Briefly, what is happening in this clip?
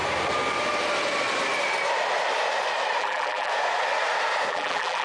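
An EWS Class 66 diesel locomotive, its EMD two-stroke V12 running, passes at speed hauling a train of tank wagons.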